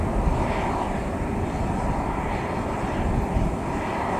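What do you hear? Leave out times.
Jet engines of an Airbus A320-family airliner running steadily at taxi power as it turns onto the runway, heard from a distance.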